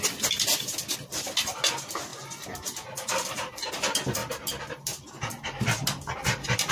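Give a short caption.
Cane Corso dog panting.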